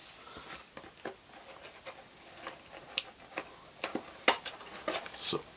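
Hands handling a small cardboard game box on a wooden tabletop: faint, scattered clicks and taps of cardboard and fingers, spread irregularly through a quiet background.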